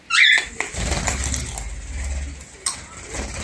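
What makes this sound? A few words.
budgerigar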